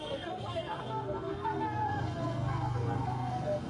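A motorcycle engine approaching and passing close, its low steady hum growing louder from about a third of the way in, over several people's voices talking in the street.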